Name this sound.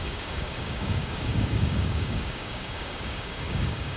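air rifle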